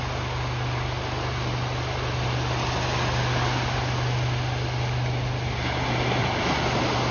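Steady rush of sea waves on the beach mixed with wind noise, over a constant low hum, easing a little near the end.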